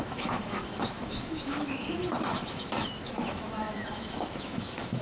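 Irregular taps, knocks and scratches as kittens paw and scuffle at a poster-board sign on a wooden deck, with the sharpest knocks about two and two and a half seconds in. Birds chirp briefly in the background.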